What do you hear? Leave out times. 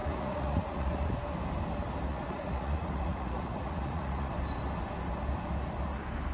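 Steady low rumble of wind and city traffic.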